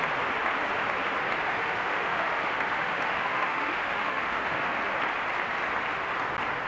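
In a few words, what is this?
audience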